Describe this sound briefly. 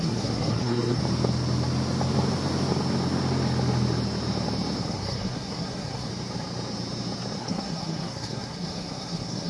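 Light aircraft's propeller engine running at low taxi power, heard from inside the cockpit.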